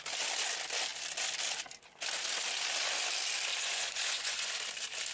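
Noisy slurping through a straw from the bottom of a nearly empty soda cup. It comes as two long sucks, with a short break about two seconds in.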